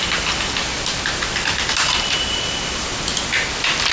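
Computer keyboard typing: a few scattered keystrokes over a steady background hiss, with a brief pause between them.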